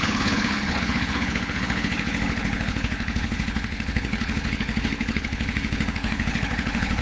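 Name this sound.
motorcycle exhaust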